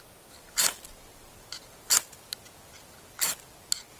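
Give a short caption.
Ferrocerium rod scraped hard with a steel striker, over and over.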